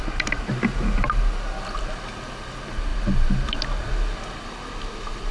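Pool water sloshing and lapping against a camera held at the surface, over a low rumble, with a few short splashes.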